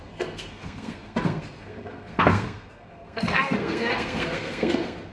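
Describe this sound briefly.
Voices talking.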